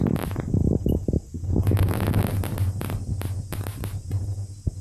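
Scattered knocks and clicks of a handheld laser welding gun and metal pieces being handled on a steel plate, over a steady low machine hum.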